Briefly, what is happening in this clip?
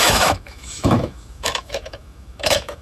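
A VHS cassette being handled and slid out of its cardboard sleeve: irregular light clicks and scrapes of plastic against cardboard.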